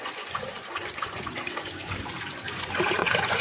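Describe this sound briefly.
Water from an outdoor tap pouring into a steel tub already full of water.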